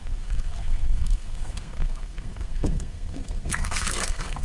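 Handling and water noise of a fishing kayak: a steady low rumble, a single knock about two and a half seconds in, and a brief splashy hiss shortly after.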